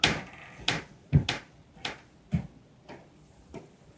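A run of about eight irregular knocks and thuds from the apartment above, heard through the ceiling: neighbours stomping overhead. The loudest come in the first second and a half, and they thin out and fade after about three seconds.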